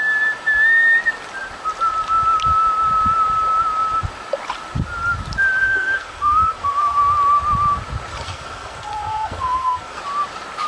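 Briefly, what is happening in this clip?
A person whistling a slow tune, one clear note at a time, with held notes and short pauses between phrases.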